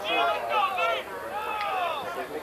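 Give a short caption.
Several men's voices talking and calling out over one another: football players and coaches chattering along the sideline.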